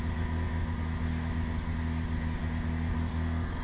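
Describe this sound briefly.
1985 Mazda RX-7's fuel-injected 13B rotary engine running just after a cold start, still struggling after having been flooded.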